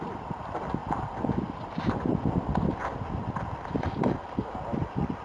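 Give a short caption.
Scattered light knocks and field noise.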